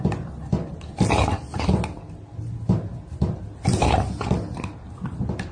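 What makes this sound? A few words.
dog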